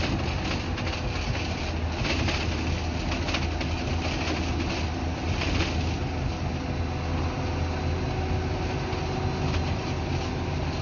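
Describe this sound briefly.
Dennis Dart SLF bus's Cummins diesel engine running at a steady pitch, heard from inside the bus, with a low drone and a few brief rattles.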